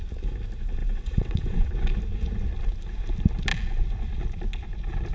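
Underwater ambience recorded through a camera housing during a spearfishing dive: a steady low rumble with scattered faint clicks and crackles, and one sharper click about three and a half seconds in.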